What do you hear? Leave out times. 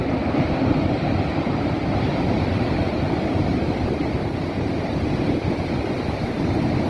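Big ocean swell breaking on a rocky shore.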